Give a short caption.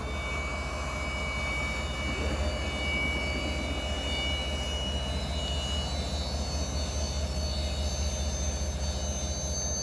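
BNSF intermodal freight train rolling along the track: a steady low rumble of the cars with high-pitched steel wheels squealing against the rails, several squeals overlapping and coming and going.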